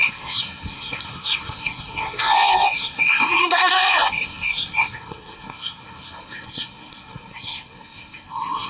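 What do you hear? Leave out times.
Goats bleating.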